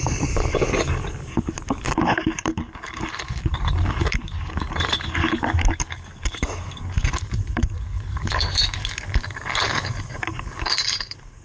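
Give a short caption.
Heard underwater.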